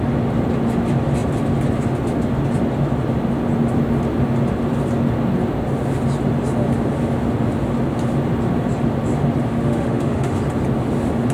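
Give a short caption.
Steady hum inside the cabin of an electric limited express train standing at a platform with its doors shut.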